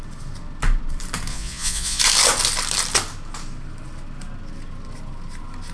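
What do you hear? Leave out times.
Trading card packs and cards being handled.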